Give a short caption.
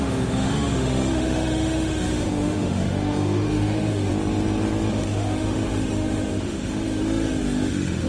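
Dirt bike engine running on a muddy trail under ever-changing throttle.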